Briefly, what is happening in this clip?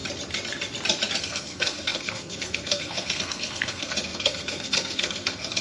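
Wire whisk beating eggs in a stainless steel bowl: a steady, fast clatter of the wires against the metal while warm cream is drizzled in to temper the eggs.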